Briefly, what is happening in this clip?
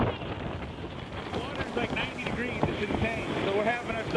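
Strong wind buffeting the microphone and breaking waves rushing along the hull of a sailboat heeled over in rough seas.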